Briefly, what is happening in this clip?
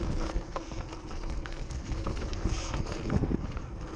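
Mountain bike riding down a dry dirt trail: tyres rolling over loose dirt and the bike rattling over bumps in many short knocks, with wind rushing over the microphone.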